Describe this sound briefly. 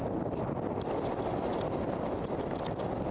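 Steady wind rushing over a head-mounted camera's microphone during descent under an open parachute canopy.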